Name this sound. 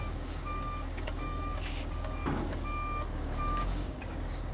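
dump truck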